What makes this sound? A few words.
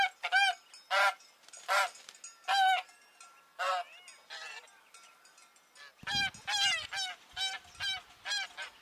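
goose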